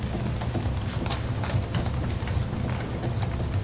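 Irregular light clicking of typing on a computer keyboard, over a low steady room hum.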